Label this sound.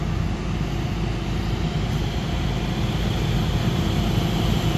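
traffic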